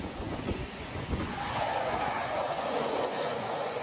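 Jet engine noise of a Dassault Rafale fighter approaching low over the sea, growing steadily louder from about one and a half seconds in. Wind buffets the microphone at the start.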